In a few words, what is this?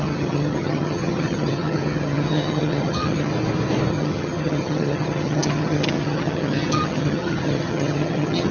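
HIFU machine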